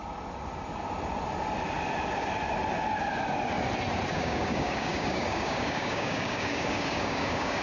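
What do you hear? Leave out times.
Express passenger train passing at speed, a steady loud rush of wheels on rail with clickety-clack.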